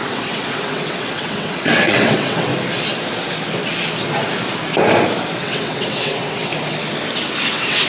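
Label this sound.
knock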